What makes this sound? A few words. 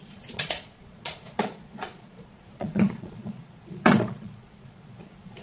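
handling noise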